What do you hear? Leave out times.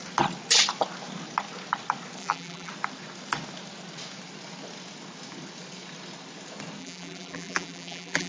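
Chalk tapping and scraping on a blackboard as words are written: scattered short clicks.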